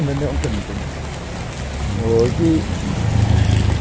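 Rain falling on a wet paved street, a steady hiss of drops on the road. Brief bits of a person's voice come near the start and again about two seconds in, over a low hum.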